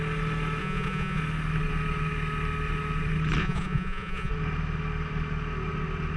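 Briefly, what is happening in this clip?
Skid steer engine running steadily under hydraulic load while its firewood-splitter attachment is worked, the level swelling and easing a little. A few sharp knocks.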